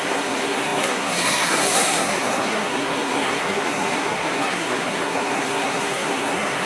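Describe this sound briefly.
Steady noise of a Tokyo Metro 16000 series electric train standing at a station platform.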